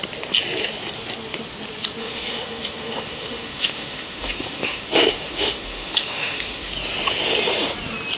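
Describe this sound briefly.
Insects droning steadily with a continuous high-pitched hum, with scattered light clicks and knocks over it.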